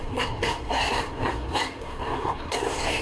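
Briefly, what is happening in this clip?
Steel ladle scraping and clinking against a small black kadai as semolina is stirred and roasted in ghee for halwa.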